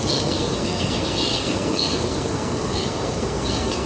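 Small birds giving short, high chirps, scattered through and busier about a second or two in, over a steady low background rumble.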